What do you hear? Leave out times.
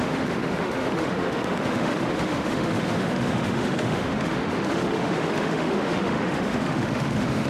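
Steady, dense din of a large outdoor crowd, many voices blending together without a break.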